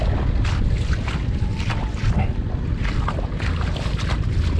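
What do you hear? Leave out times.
Water splashing and sloshing in a flooded onion-field furrow as a shovel works the mud, in many short irregular splashes, over a constant low rumble of wind on the microphone.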